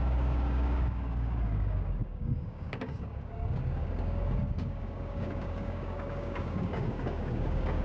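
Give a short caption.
Compact loader tractor's engine running under load while it pushes snow with a front-mounted Myers truck plow, with a whine that rises and falls as the engine speed changes.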